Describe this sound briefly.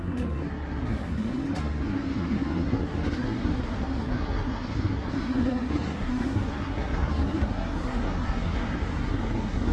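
A steady, loud low rumble with a hiss above it.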